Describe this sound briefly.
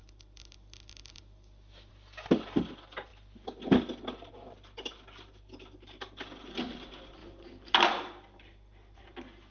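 Irregular knocks and clatter of hard objects being handled and set down.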